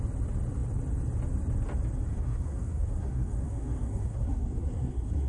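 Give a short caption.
Twin-engine Diamond DA42 heard from inside the cockpit while taxiing: a steady, loud low drone of the engines and propellers at low power.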